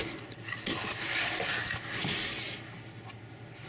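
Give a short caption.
Handling of a cardboard smartphone box as its lid is lifted off: a couple of sharp taps and knocks.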